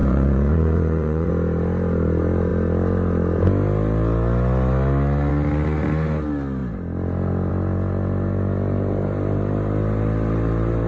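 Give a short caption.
Motorcycle engine under way, heard from the rider's seat.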